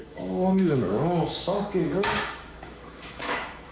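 An indistinct male voice speaking for about two seconds, with a sharp click near the end of it and a few light handling knocks afterwards.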